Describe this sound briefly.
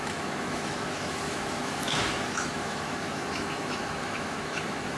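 A person chewing a mouthful of instant noodles, with scattered short wet mouth clicks and smacks.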